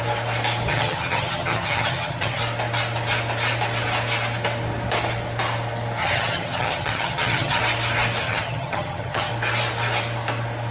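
A spoon stirring mashed potatoes in a pot, a run of soft scraping ticks with a few sharper clicks of the spoon against the pot, over a steady low hum.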